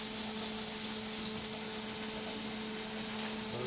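A giant hamburger patty sizzling steadily on a hot griddle, with a faint steady hum underneath.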